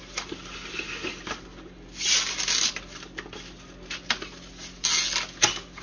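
Plastic crinkling and rustling in two short spells, about one and a half and about four and a half seconds in, with light clicks and knocks between: a cut tomato being wrapped up in plastic.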